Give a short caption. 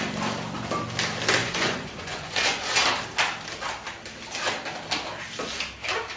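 Long latex 260 modelling balloons squeaking and rubbing against one another as they are twisted into bubbles and woven into a balloon basket, in irregular short squeaks and rubs.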